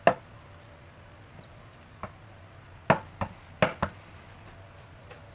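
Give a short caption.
Kraft paper board being handled on a paper trimmer.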